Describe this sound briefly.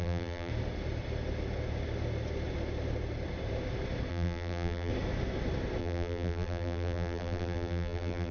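Cessna 172's four-cylinder piston engine and propeller running, heard from inside the cockpit during a ground roll on the runway.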